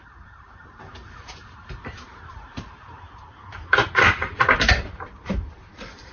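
Wooden closet door in a motorhome being opened, its latch and panel giving a quick cluster of knocks and clicks about four seconds in.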